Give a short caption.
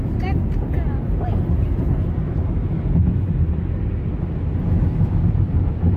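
Steady road and engine noise inside a Chevrolet car's cabin while driving at highway speed, with faint voices now and then.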